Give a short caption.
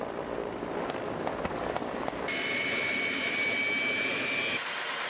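Military helicopter field audio cut together from several shots. It starts with a run of sharp cracks over engine and rotor noise.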